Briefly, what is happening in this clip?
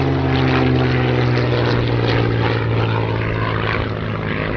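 Supermarine Spitfire's Merlin V12 engine and propeller droning loudly as the fighter flies past in a display.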